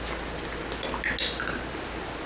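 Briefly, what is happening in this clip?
Dogs licking ice cream off a metal spoon: soft, scattered wet licking clicks.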